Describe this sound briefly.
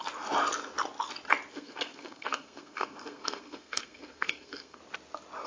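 Chewing of pork belly and stir-fried kimchi: a steady run of small wet clicks and crunches from the mouth.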